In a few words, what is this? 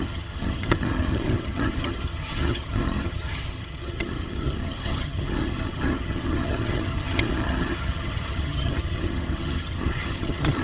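dirt bike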